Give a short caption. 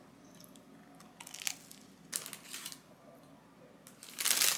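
Thin clear plastic bread bag crinkling in three short bursts as a slice of bread is taken out of it.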